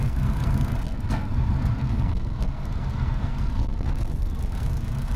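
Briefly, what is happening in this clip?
Car engine and road noise picked up by a drive recorder while driving: a steady low rumble that starts and stops abruptly.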